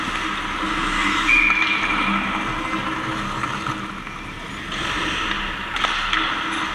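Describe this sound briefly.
Ice hockey play: skate blades scraping the ice and sticks clacking on the puck and ice.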